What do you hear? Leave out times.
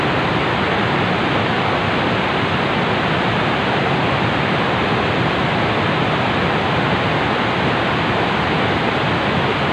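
Steady rushing of fast-flowing river water by a dam, an even, unbroken noise.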